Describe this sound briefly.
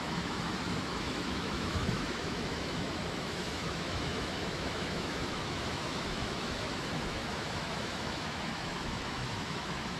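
Steady rush of water from a jungle waterfall and its rocky stream.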